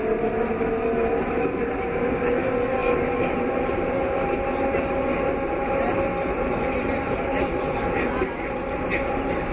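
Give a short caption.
Elevated electric train running, heard from inside the car.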